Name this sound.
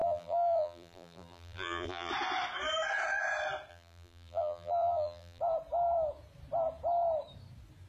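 rooster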